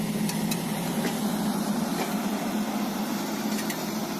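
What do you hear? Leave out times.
Locomotive-hauled passenger coaches rolling slowly along the track.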